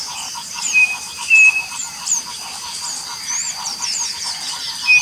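Chorus of small frogs calling: many quick rising chirps over a steady high trill, with a few short, clear, louder peeps.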